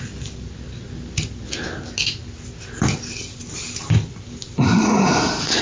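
Carving knife paring basswood by hand: a few faint, separate cuts and clicks of the blade in the wood, then about a second of louder scraping and rustling near the end.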